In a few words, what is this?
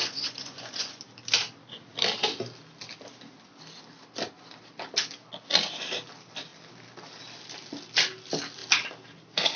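plastic bag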